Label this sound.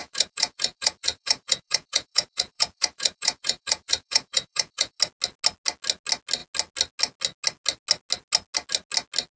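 ticking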